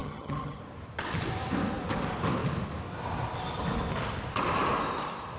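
Handball rally in a four-wall court: the ball is struck by hand and smacks off the walls and hardwood floor several times, each sharp crack ringing in the enclosed court, the loudest about four and a half seconds in. Short high squeaks, likely sneakers on the hardwood floor, come between the hits.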